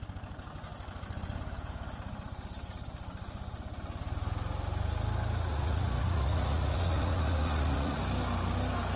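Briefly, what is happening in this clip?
Turbo-diesel engine of a Gold Power 260 4x4 tractor running under load as it pulls a rear-mounted trencher through soil.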